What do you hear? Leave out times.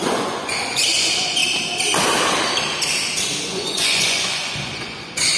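Badminton doubles rally.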